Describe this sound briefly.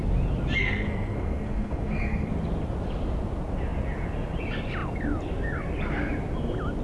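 Outdoor ambience: birds chirping and calling in short notes and quick falling whistles, over a steady low background rumble.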